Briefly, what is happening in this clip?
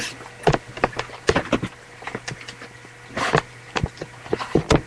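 Irregular knocks, clicks and rustles of handling and movement as a webcam is carried through a dark room, over a faint steady electrical hum.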